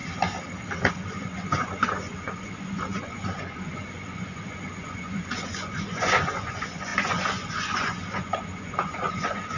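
Sheets of paper rustling and crackling as they are handled, folded and opened out, in short irregular crackles that are busiest a little past the middle and again just before the end. A faint steady hum runs underneath.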